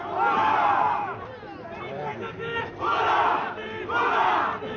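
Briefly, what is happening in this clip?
A group of rugby players arm in arm shouting a team cheer in unison.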